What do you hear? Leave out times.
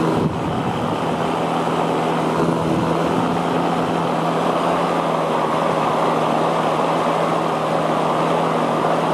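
Black & Decker LM175 electric lawn mower's brushed motor and blade starting up and running steadily, pretty quiet, with a steady hum over a whir.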